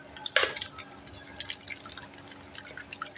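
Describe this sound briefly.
Ghee being rubbed by hand with ice in an aluminium pan, making wet squelches, drips and small clicks.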